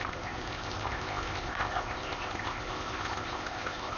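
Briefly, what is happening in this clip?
Shallow stream water running over rocks.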